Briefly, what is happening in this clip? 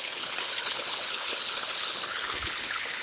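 Steady rush of river water, an even hiss, with a few faint knocks scattered through.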